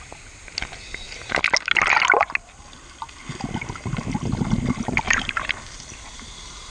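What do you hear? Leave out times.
Underwater sound picked up through the camera housing: sharp clicks and knocks as it goes under.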